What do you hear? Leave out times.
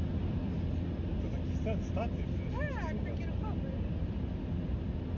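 Steady low road and engine rumble inside the cabin of a moving car, with faint voices over it.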